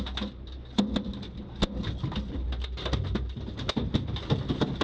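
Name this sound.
knocking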